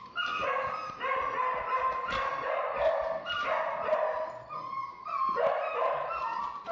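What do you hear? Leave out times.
Dogs in a kennel barking and yelping almost without pause.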